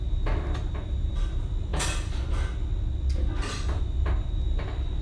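A run of about ten short clatters and knocks, kitchen handling noise, with the loudest about one and a half seconds in and the last near five seconds. A faint steady high-pitched whine runs under them.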